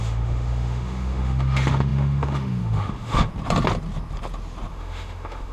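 A motor vehicle driving past: a low engine hum grows louder and then drops in pitch as it passes, fading by about two and a half seconds in. A few sharp knocks and scrapes sound in the middle.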